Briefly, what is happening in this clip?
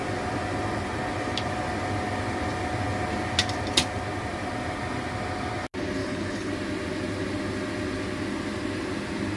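Steady whirring hum of a kitchen appliance fan.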